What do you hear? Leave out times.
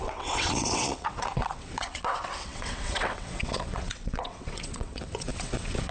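Close-miked eating sounds: a plastic spoon scraping and clicking against the inside of a plastic cup, scooping out the last of a hot fudge sundae, with wet mouth sounds of eating the soft ice cream and fudge. Many short clicks and scrapes follow one another unevenly.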